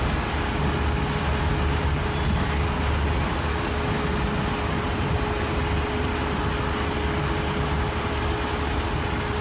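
Steady background rumble of road traffic, with a faint steady hum over it.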